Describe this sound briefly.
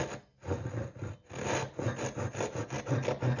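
Gyokucho Razor ryoba, a Japanese pull saw, cutting through a small wooden block in rapid back-and-forth strokes.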